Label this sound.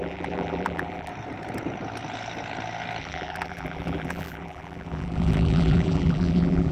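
tractor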